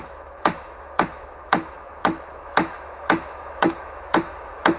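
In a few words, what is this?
axe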